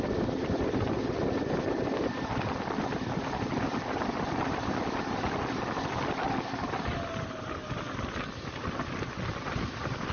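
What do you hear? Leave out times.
A speedboat's outboard motor runs steadily at speed, with water rushing past the hull and wind buffeting the microphone.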